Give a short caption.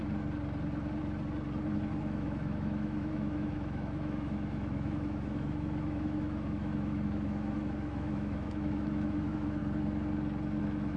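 Small motorboat's engine running at a steady low speed.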